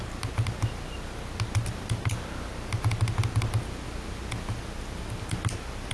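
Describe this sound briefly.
Nokia N95 keypad and navigation keys clicking as they are pressed, in quick runs of clicks with short pauses between.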